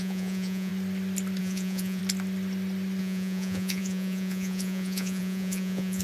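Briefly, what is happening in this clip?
Close chewing and small wet mouth clicks from eating bread, over a steady low hum.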